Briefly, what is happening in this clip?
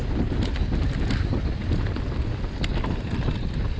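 Wind buffeting the camera microphone as a mountain bike rides down a dirt trail, over a steady low rumble of tyres on the ground.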